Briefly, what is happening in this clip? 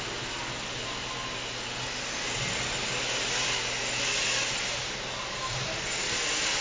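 Radio-controlled rear-wheel-drive drift cars running in tandem.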